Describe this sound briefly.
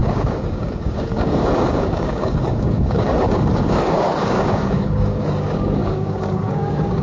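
Skis scraping and carving across packed snow with wind rushing over the microphone, swelling and easing with each turn.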